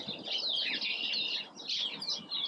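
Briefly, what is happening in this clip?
Small songbirds chirping and twittering in a dense, busy chorus of quick high notes.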